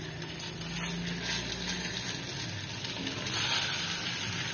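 Peeled boiled eggs sizzling in hot oil with turmeric in a steel pan as they are added to fry. The sizzle is steady and grows louder about three and a half seconds in.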